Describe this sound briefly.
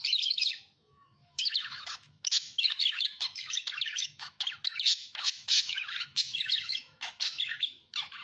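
Budgerigars chattering.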